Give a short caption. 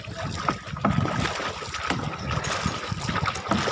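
Wooden paddle strokes in lake water as a narrow wooden canoe is paddled along: irregular splashes and drips over a low wind rumble on the microphone, with a faint steady high tone in the background.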